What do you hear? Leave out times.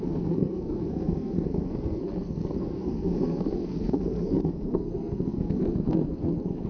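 Mountain bike riding over a rough dirt trail, heard through heavy wind buffeting on the microphone, with a steady run of small rattles and knocks from the bike over the ground.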